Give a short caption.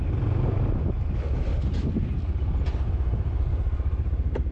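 Small motor scooter engine running as the bike rides along, a steady low drone with wind rushing over the microphone.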